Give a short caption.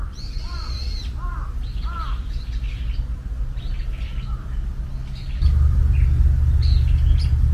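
Wild songbirds chirping and calling, with many short notes and brief phrases scattered throughout.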